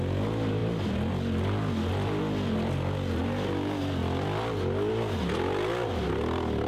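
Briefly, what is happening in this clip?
Turbocharged Polaris RZR engine in a single-seat tube buggy, revved hard again and again on a steep hill climb. Its pitch rises and falls in quick repeated surges as the throttle is worked over the rocks.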